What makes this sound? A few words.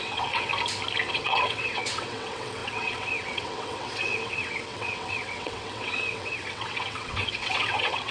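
water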